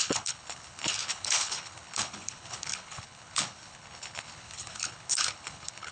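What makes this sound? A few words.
clicks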